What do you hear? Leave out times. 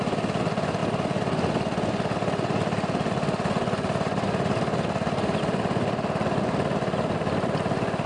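Small boat's motor running steadily while under way, an even engine note that does not change.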